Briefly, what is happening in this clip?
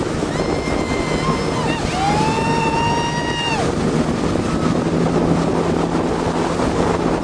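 Towing motorboat's engine running steadily under a loud rush of wind on the microphone and churning wake water.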